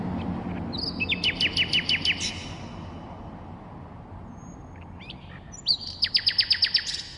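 Common nightingale singing: two phrases, each a fast run of about ten loud repeated notes, one about a second in and one near the end, with a few scattered notes between them. A steady low background rumble runs underneath.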